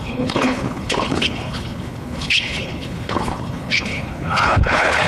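Tennis rally on a hard court: sharp racket strikes and ball bounces about every second or so. About four and a half seconds in comes a low thud, then spectators start applauding as the point ends.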